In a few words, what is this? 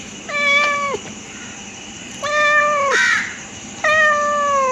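cat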